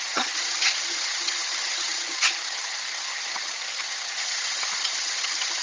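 Steady hiss with three short crunches, the last the loudest, from feet pushing through deep snow.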